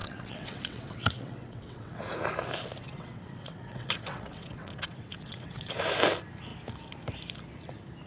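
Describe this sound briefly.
Close-up eating of noodles with the mouth near the microphone.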